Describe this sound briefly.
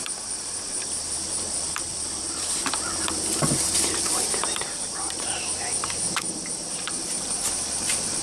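A steady, high-pitched chorus of insects, with a few sharp clicks and snaps scattered through it.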